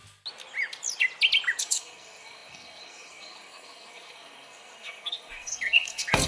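Birds chirping in short, scattered calls over a faint steady outdoor background. Near the end comes a quick run of loud knocks on a door.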